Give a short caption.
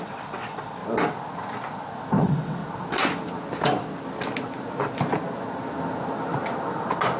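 Scattered light clicks and knocks, about a dozen at irregular spacing, over a faint steady background.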